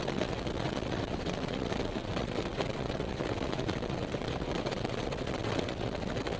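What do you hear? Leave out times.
Motorcycle running steadily at cruising speed, its engine hum under wind rushing over the bike-mounted microphone.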